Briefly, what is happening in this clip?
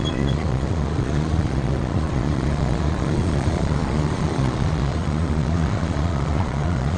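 Steady street traffic noise from passing motorbikes and trucks.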